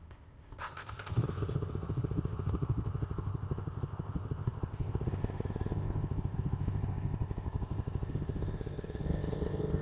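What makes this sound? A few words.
motorcycle engine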